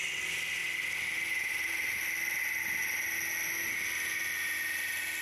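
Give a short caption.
Vermeer RTX450 riding trencher's 50 hp diesel engine running steadily under throttle.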